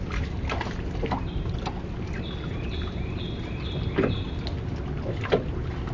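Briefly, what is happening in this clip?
Steady low rumble of a small fishing boat sitting on the water, with scattered light knocks and ticks.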